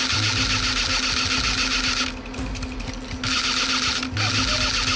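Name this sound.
airsoft gun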